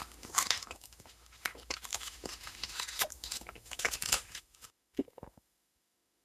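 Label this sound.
chewing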